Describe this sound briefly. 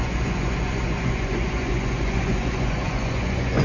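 Chris-Craft 305 V8 marine engine running steadily at idle during a test run.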